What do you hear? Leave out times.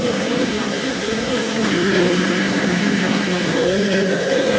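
Eudora Goldkind EU 340 front-loading washing machine running a rinse cycle: a steady motor hum with a held tone while the drum tumbles the wet laundry through the water.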